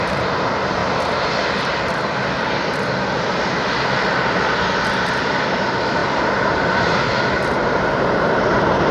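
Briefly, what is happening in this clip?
Jet airliner engines heard from beside the runway as an Emirates Airbus A380 lands and rolls out.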